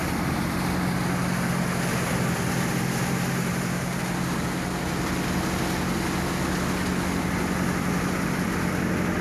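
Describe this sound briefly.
Tractor-powered multi-crop thresher running under load: a loud, steady machine drone of the threshing drum, fans and belt drive over the tractor's engine.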